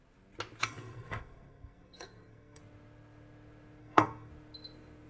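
Induction hob's touch controls being tapped with a finger, giving clicks on the glass and two short high beeps; a sharper knock comes about four seconds in. About one and a half seconds in, the hob starts heating the stainless steel pan with a steady low hum.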